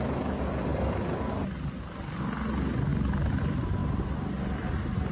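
A large Airbus helicopter with its rotor beating and engines running as it flies low and then settles toward landing. The sound changes abruptly a little under two seconds in.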